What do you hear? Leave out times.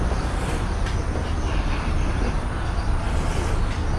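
Birds calling in the trees over a steady low outdoor rumble.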